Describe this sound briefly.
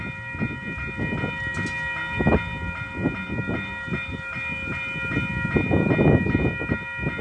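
Railway level crossing warning bell ringing steadily and continuously while the crossing is active.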